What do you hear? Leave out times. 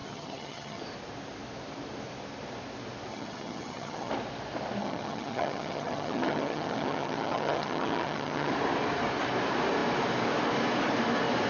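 Manitou and Pikes Peak cog railway railcar approaching on the rack track and drawing alongside, its running noise growing louder with scattered clicks and clanks from the running gear.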